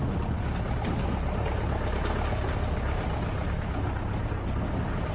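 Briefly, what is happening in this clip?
Off-road jeep driving slowly over a rough stone-paved track: a steady low engine rumble, with a few light knocks and rattles from the vehicle jolting over the stones.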